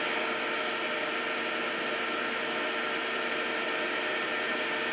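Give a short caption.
Wet/dry shop vacuum running steadily with a constant motor whine, its hose hooked to the wood gasifier to draw air through it for a cold start.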